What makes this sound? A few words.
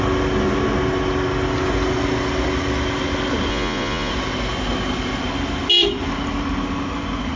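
car horn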